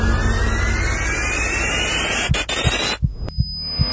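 Sound-design riser in an edit's soundtrack: a whine rising steadily in pitch over a low pulsing hum. It cuts off abruptly about three seconds in, with a couple of sharp clicks, leaving a faint high steady tone.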